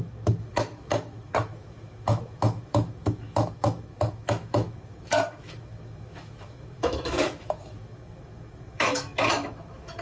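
Fresh ginger being pounded in a steel pot: sharp knocks at about three a second that stop about five and a half seconds in. A few short noisy bursts follow in the later part.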